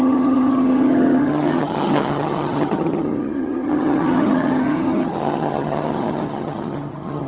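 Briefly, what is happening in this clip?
Honda CR500 two-stroke single-cylinder engine, in supermoto trim, being ridden hard: it revs up through the gears again and again, the pitch climbing in each gear and dropping back at each shift.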